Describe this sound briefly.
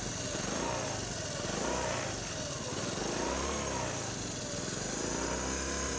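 Honda C90's single-cylinder four-stroke engine running after a cold start.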